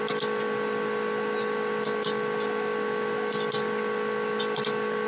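Computer mouse clicking: five short pairs of quick clicks spaced a second or so apart, over a steady electrical hum.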